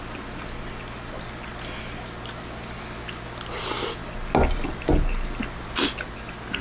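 A person slurping up a mouthful of meat-sauce spaghetti about three and a half seconds in, followed by a few short, sharp sounds over the next two seconds.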